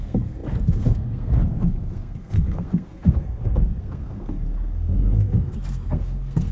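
Wind buffeting the microphone and water slapping the hull of a small fishing boat on choppy open water. The rumble is uneven, with scattered knocks and bumps from handling in the boat.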